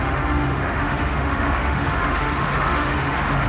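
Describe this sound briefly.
1985 Liebherr 932 crawler excavator's diesel engine running steadily, a loud low engine sound whose tone shifts from moment to moment.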